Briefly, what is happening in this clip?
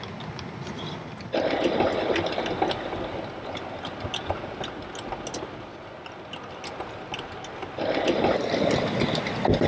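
Model train, a steam locomotive with coaches, running along the layout's track.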